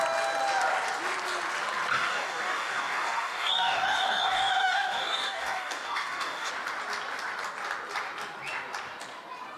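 Audience applauding and cheering, the applause dying away toward the end.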